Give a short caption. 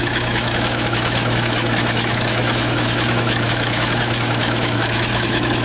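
Bulldozer engine running steadily while the dozer pulls a sunken snowmobile out of a river.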